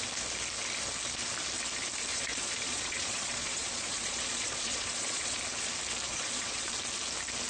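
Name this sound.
frying fish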